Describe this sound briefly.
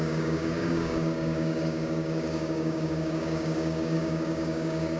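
Motorboat engine running steadily at cruising speed as the boat crosses open sea, with water rushing past the hull and spray from the wake.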